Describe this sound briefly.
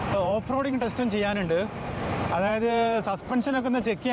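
A man's voice talking over a steady rush of wind and road noise.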